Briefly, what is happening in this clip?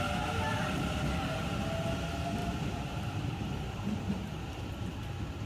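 Hanshin 1000 series electric train pulling away.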